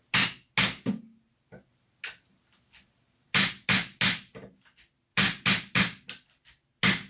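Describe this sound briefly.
Hammer blows on a bar clamp, driving a tight-fitting polycarbonate tube into place.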